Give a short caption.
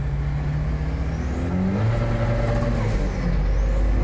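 Tuned turbocharged Volvo 940 accelerating hard, heard from inside the cabin.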